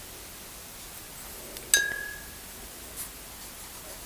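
A single light clink about two seconds in, a hard object tapped once and ringing briefly with one clear tone, over faint room tone.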